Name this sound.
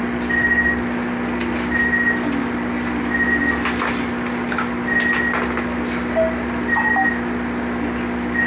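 beep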